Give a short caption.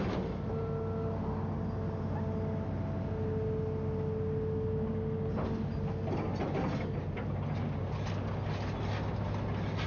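Hitachi Zaxis amphibious excavator's diesel engine running under load, with a steady high whine that breaks off now and then.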